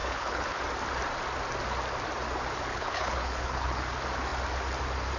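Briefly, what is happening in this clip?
Shallow creek water running steadily over a stony riffle.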